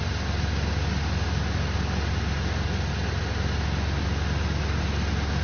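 Off-road 4x4's engine idling steadily, a low even rumble heard from inside the cab with the door open.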